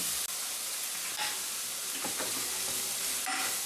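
Celery, onion and carrot sizzling as they fry in oil in the bowl of an electric multicooker, stirred with a utensil, with two short knocks of the utensil against the pot.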